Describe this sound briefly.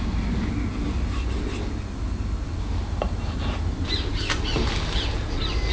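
Steel plane iron of a Stanley Bedrock No. 608 scraping back and forth on a sharpening stone in quick, even strokes, as the blade is honed and its back flattened.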